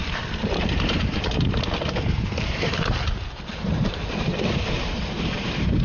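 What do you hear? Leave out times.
Wind buffeting the camera microphone while a 2021 Gravity FSX Comp mountain bike rolls fast over a dirt trail covered in dry leaves. The noise swells and dips with scattered knocks and rattles from the bike over the bumps.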